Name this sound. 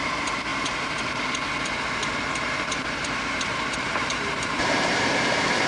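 vehicle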